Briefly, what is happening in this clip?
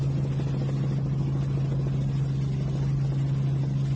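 Light helicopter's engine and rotors droning steadily, heard from inside the cabin: a loud, constant low hum that holds one pitch.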